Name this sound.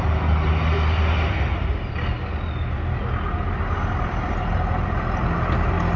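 vehicle engine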